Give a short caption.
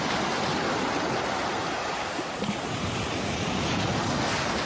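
Gentle surf.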